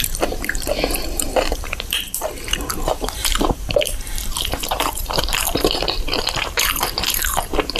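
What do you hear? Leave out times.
A person chewing soft khandvi, a rolled gram-flour snack, close to a lavalier microphone: irregular wet mouth clicks and smacks.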